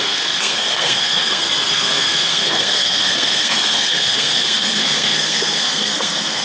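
Insects droning steadily in a high, even pitch, with a couple of faint clicks about a second in.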